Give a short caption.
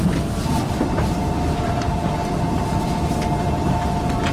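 Station platform ambience beside a stopped E5 series Shinkansen: a steady low rumble with scattered footsteps and small clicks.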